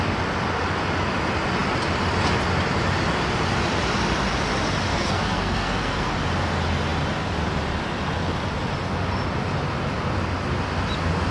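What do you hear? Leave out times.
Road traffic at a busy multi-lane city intersection.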